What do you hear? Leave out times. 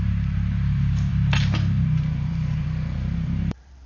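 Clanks and knocks of log handling: an aluminium loading ramp set down and a cant hook working a log.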